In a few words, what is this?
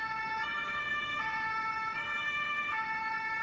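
siren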